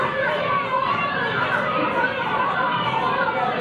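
A gang of boys shouting and yelling over one another on a 1940s film soundtrack, played back in a hall.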